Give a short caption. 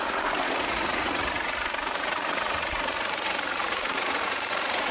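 AgustaWestland AW139 helicopter flying low and close: a steady, loud rush of main-rotor noise with a thin high whine from its twin turboshaft engines running through it.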